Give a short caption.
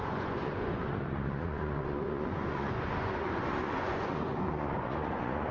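Boeing 787 Dreamliner's jet engines at takeoff power: a steady, loud roar with a faint whine that slowly falls in pitch as the jet climbs away.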